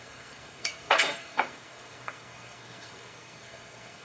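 A few sharp metallic clicks and taps, the loudest about a second in with a brief ring, as a steel circlip is worked into its groove in a control arm's spherical-bearing bore with circlip pliers. Another sharp, ringing click comes at the very end as the clip seats.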